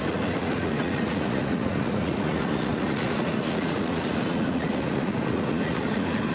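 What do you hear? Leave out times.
Double-stack intermodal container train rolling past: the steady, loud rumble and rattle of freight cars' steel wheels on the rails, with a faint steady high-pitched tone over it.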